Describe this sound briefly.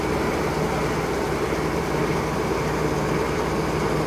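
Grain auger running steadily, drawing wheat out of the bottom of a truck trailer: a constant mechanical drone.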